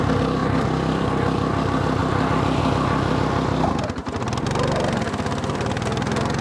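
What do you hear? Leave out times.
Walk-behind flail mower's 8.5 hp engine running steadily as it is pushed through tall grass.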